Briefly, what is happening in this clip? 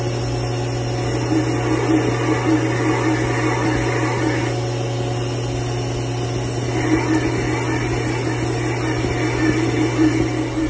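Electric bench sharpening wheel running with a steady motor hum.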